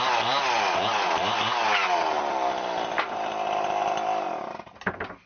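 Chainsaw cutting through mahogany, its pitch rising and falling about twice a second under load. It winds down about two seconds in and cuts off near the end, followed by a few sharp knocks.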